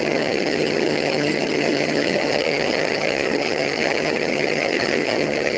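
Tsunami floodwater rushing through a town: a steady, dull rushing noise of moving water, heard through a camcorder's built-in microphone.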